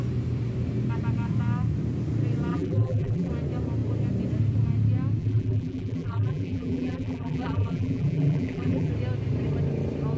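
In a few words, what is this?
vehicle engine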